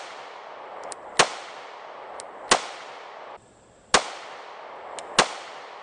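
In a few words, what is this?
pistol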